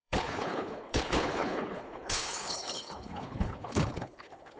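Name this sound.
crash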